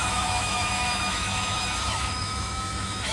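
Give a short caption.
Huina 1594 RC excavator's electric motors whining through their gears as it pivots on its tracks and drives forward.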